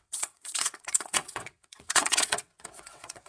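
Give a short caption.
Toy packaging being opened and handled.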